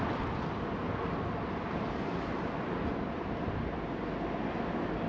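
Steady rushing noise of riding a bicycle through city streets: wind over the microphone mixed with passing traffic.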